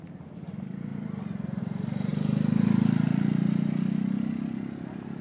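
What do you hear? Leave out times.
A motor vehicle driving past.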